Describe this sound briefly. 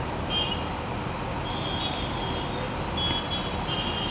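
Heavy city road traffic heard from above: a steady rumble of engines with vehicle horns honking on and off several times.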